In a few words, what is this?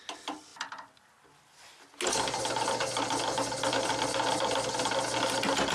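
drill press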